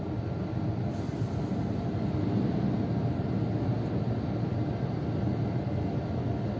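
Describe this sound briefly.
Automatic gantry car wash machine working over the car, heard from inside the cabin: a steady drone of motors and water that stays level throughout.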